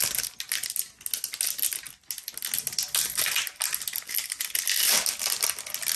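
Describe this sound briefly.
Foil wrapper of a Pokémon TCG Lost Origin booster pack crinkling and tearing as it is opened by hand.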